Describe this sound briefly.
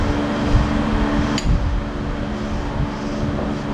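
Steady machine hum.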